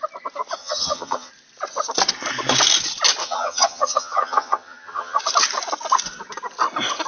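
Aseel chickens clucking in quick runs of short, rapidly repeated notes, with a couple of sharp knocks about two and a half and five and a half seconds in.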